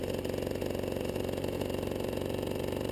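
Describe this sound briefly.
The 175cc two-stroke engine of a 1952 Hoffmann MR175 motorcycle running as it rides along the road. It grows louder as the bike approaches, and its pitch drops as it passes.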